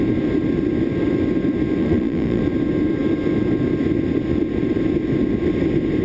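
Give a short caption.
Steady wind rush and electric motor drone from a camera riding on an EasyStar RC foam plane in flight.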